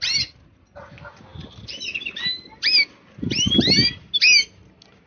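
Red mosaic canaries in wire cages giving short, arching chirps, repeated every second or so, with a low flutter of wings about three and a half seconds in.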